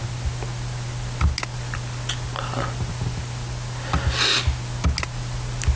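Computer mouse clicking a handful of times during screen work: a sharp click about one and a half seconds in and a quick pair about five seconds in, with fainter ones between. A steady low hum runs underneath, and a short hiss comes just before the pair.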